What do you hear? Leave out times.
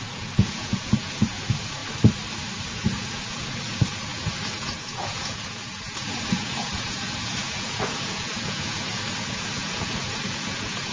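Beef skirt steak, chopped carne asada and onions sizzling steadily on a hot countertop griddle, with a few light clicks of tongs.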